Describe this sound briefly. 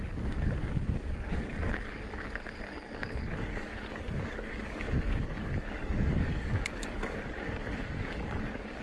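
Riding a Trek Top Fuel mountain bike along dirt singletrack: wind buffets the action camera's microphone over tyre noise and the bike's occasional knocks and rattles.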